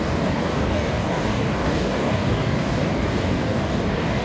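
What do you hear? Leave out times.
Continuous wash of ocean surf heard from above the beach, a steady even noise with no single waves standing out.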